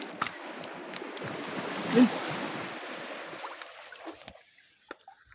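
Hands splashing and sloshing water in a shallow rock pool while grabbing a fish stranded there by the low tide. The water noise swells about two seconds in and stops abruptly about four seconds in.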